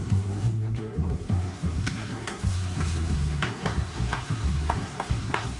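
Onion-tomato masala sizzling in oil and ghee in a steel kadai, over a steady low hum. From about two seconds in, a spatula scrapes and knocks against the pan several times as the masala is stirred.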